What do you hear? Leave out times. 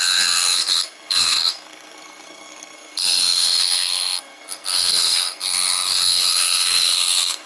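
A Parkside benchtop sharpening station is switched on with a click, and its small electric motor runs with a steady tone.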